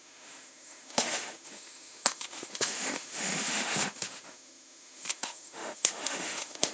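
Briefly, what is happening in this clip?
Plastic media cases being handled and shifted by hand: irregular clicks, knocks and rustling.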